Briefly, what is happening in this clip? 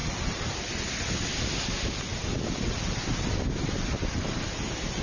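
Steady rush of a waterfall, with wind buffeting the microphone in a fluttering low rumble.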